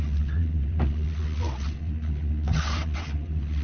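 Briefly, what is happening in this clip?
A pickup truck's engine idling steadily, with scraping, rustling and several knocks as a heavy wild hog carcass is dragged and heaved up onto the truck bed.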